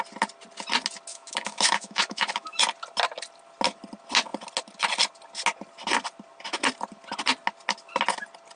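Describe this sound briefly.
A large kitchen knife chopping raw potatoes into chips on a plastic chopping board. It starts with a few separate knocks.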